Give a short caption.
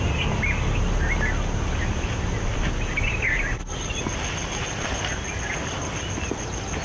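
Forest ambience: a steady high insect buzz with scattered short bird chirps and the odd twig snap.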